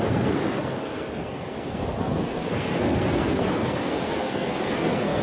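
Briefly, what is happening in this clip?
Sea surf washing on a beach, with wind.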